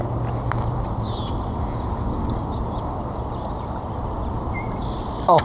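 Steady outdoor background noise, with a single sharp click about half a second in and a short, high, falling bird chirp just after it. A man's voice cuts in near the end.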